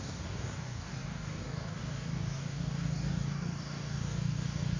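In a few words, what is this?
plastic bottle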